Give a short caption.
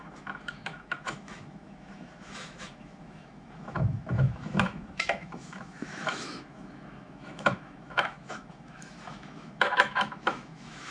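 Irregular small clicks, taps and knocks of parts being handled and fitted while assembling the handles of a quilting machine.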